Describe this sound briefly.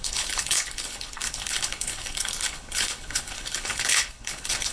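Plastic packaging crinkling and tearing as it is cut open and peeled off a block of ground beef, with a few sharp knocks along the way.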